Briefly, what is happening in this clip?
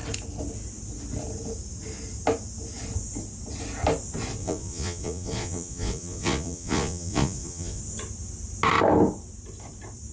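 Scattered clicks, knocks and scrapes of a loudspeaker driver being handled and worked loose from a particleboard speaker cabinet.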